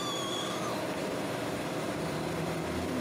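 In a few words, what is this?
kitten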